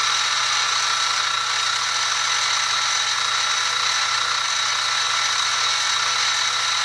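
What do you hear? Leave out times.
X2 mini-mill's spindle running, a steady high-pitched whine that holds the same pitch and level throughout.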